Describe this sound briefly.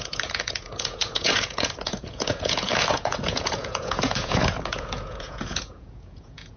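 A foil Pokémon booster pack wrapper being torn open and crinkled by hand.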